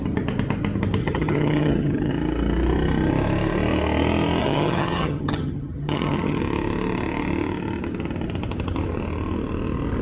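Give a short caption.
Motorcycle engine of a motorcycle-sidecar tricycle running close by, a steady low drone throughout.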